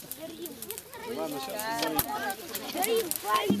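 Overlapping chatter of several people talking at once, mostly high voices of women and children, with a couple of sharp clicks.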